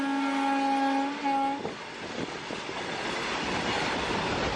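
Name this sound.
freight train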